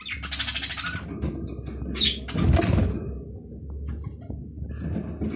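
Budgerigar hen brooding in a wooden nest box: bursts of rustling and scratching as she shifts on the eggs, with a couple of short rising chirps, one about two seconds in and one near the end.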